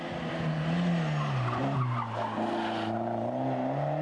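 Rally car passing close at speed. Its engine note rises, dips about one and a half seconds in, then climbs again. A loud hiss of tyre noise runs with it and cuts off about three seconds in.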